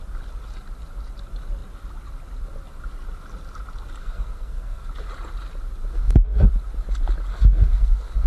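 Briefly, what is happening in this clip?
River water rushing and splashing around a kayak being paddled down a fast, shallow mountain river, picked up by an action camera mounted on the boat, with a steady low rumble on the microphone.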